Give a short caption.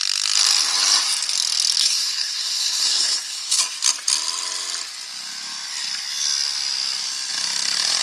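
Dirt bike engines revving as the bikes ride through a snowy enduro course, the sound swelling and fading as they pass, with the pitch rising and falling with the throttle.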